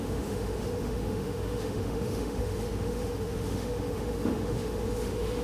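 A steady, faint hum holds throughout, with a few soft scrapes of a marker pen writing on a whiteboard.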